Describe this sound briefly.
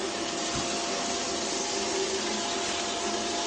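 Canister vacuum cleaner running steadily, its hose and bare metal wand sucking up loose dirt from a tile floor, with a thin steady whistle over the motor.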